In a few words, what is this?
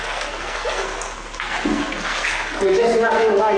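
water splashing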